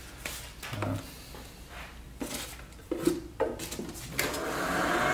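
A few knocks and handling clatter, then near the end the wood lathe spins up and sandpaper begins rubbing on the spinning bocote pendant with a steady hiss.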